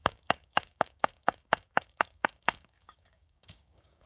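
Pine kindling being split into thinner sticks on a wooden chopping block. It gives a quick, even run of about a dozen sharp cracking knocks, about four a second, then a few fainter knocks near the end.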